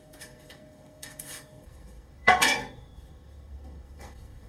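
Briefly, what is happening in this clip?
Arc welding on a steel frame.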